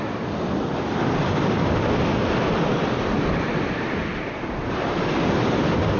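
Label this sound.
waves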